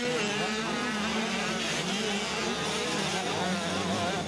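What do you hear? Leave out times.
Several motocross bikes' engines revving hard as they race past, overlapping and rising and falling in pitch as the riders accelerate and ease off.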